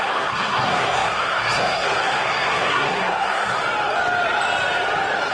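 Basketball being dribbled on a gym floor during a game, with voices of players and spectators calling out throughout.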